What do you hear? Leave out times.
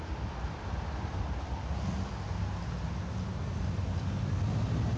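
Street traffic noise with wind on the microphone.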